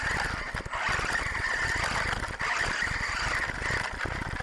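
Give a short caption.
HPI Savage XS Flux's brushless electric motor and geared drivetrain whining at speed as the truck drives over grass, heard from a camera mounted on the truck. The whine dips out briefly a few times.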